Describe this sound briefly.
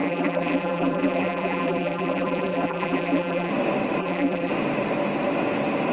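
Steady cabin noise of a four-engined Boeing 747-400 in flight, heard from inside the cabin: engine drone and rushing airflow with a few steady hum tones, unchanging throughout.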